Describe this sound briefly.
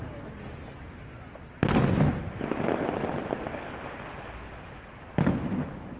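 Aerial fireworks shells bursting.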